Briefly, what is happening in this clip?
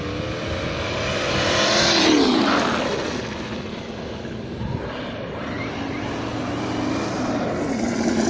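Simulated engine sound from a Sense ESS One Plus sound module on a Losi Baja Rey RC trophy truck. It rises and falls in pitch with the throttle.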